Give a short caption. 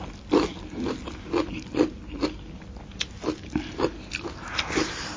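Close-up eating sounds of two people eating rice and mutton curry by hand: irregular chewing and lip smacks, with fingers mixing rice on steel plates.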